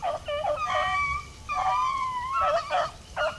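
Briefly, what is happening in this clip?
A pack of beagles baying, many voices overlapping and calling without a break, as the hounds run a rabbit's track.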